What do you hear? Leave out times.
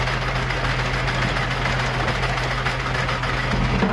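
Ammunition loader of a Phalanx CIWS feeding a belt of 20 mm rounds: a fast, even mechanical rattle over a steady motor hum.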